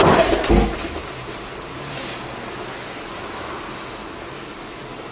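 Punctured Xiaomi BN62 lithium-polymer phone battery going into thermal runaway and venting in a flash of flame: a loud, sudden rush of noise with a second sharp peak just under half a second in, dying away after about a second.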